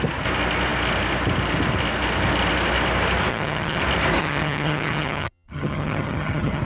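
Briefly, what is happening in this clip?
Steady loud drone of a crew boat's engines running alongside a ship.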